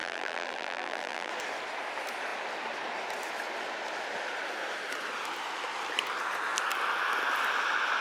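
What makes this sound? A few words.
river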